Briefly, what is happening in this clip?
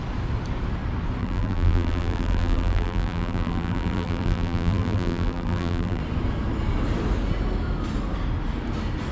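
Steady city street ambience: a continuous low rumble of road traffic.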